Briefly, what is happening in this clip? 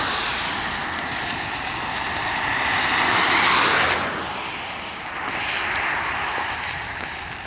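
Aircraft engine noise from an airliner over the airfield, swelling and fading several times.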